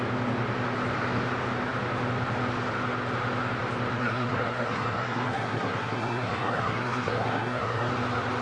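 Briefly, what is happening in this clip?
Lashup of GE diesel-electric freight locomotives (C36-7 and C30-7MP units) running under power as they approach and pass, a steady deep engine drone over a broad rushing noise.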